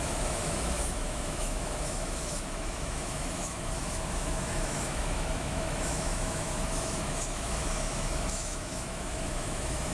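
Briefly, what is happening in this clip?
CNC router milling foam: a steady mechanical running noise with a constant-pitched whine and faint irregular ticks from the cutter.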